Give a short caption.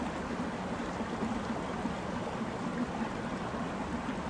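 Mountain stream running over rocks: a steady, even rush of flowing water.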